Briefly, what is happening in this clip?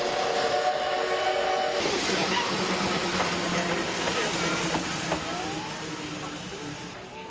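Steam locomotive whistle.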